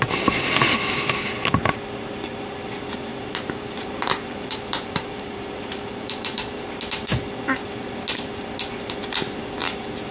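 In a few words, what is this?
laptop heatsink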